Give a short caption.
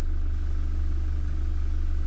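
Motorhome engine heard from inside the cab as a steady low drone.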